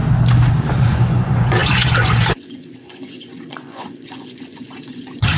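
Water sloshing and splashing in a plastic bucket as a cotton-gauze air filter is pushed under and worked around by hand, over a steady low hum. The sound drops away abruptly about two and a half seconds in and comes back near the end.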